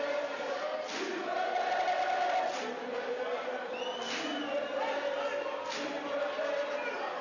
Free State Stadium Bloemfontein, Bloemfontein Celtic (Siwelele) fans sing
Bloemfontein Celtic (Siwelele) football supporters singing in Stadium